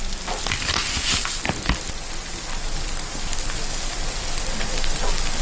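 Pan-fried smelt (dori-baengbaeng) and rice sizzling in a hot frying pan, left on purpose to stick and crisp on the bottom. A few sharp clicks sound over the sizzle, mostly about a half to two seconds in and once near the end.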